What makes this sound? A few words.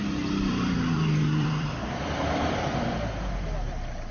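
car engine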